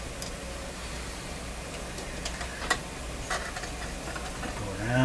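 A few faint, irregular clicks and taps from hands working dial cord around the tuning drum and pulleys of a tube radio chassis, over a low steady hum. Near the end, a short murmur from a voice, rising in pitch.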